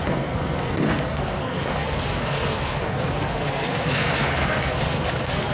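A single sharp knock about half a second in as the removed stock graphics-card cooler, a finned metal heatsink with a fan shroud, is set down on the table, with a small click just before it. Light handling rustle near the end over a faint steady room hum.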